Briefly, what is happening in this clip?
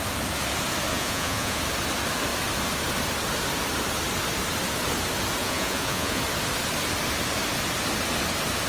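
Dry Falls waterfall on the Cullasaja River pouring over its rock ledge: a steady, even rush of heavy falling water.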